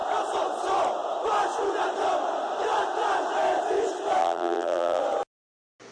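Football supporters' crowd in a packed stadium chanting together, many voices loud and steady; it cuts off suddenly near the end.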